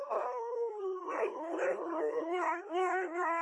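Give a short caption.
Several Siberian huskies howling together.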